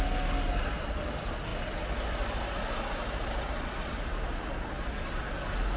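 Diesel coach or bus engine running steadily, a low rumble, with a faint whine that fades out about half a second in.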